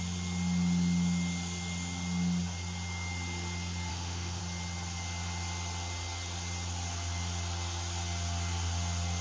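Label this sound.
car polisher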